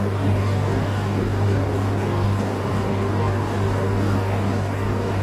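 Slotted spatula lifting and turning cooked rice in a nonstick pan, with a few faint scrapes and soft ticks, over a steady low background hum.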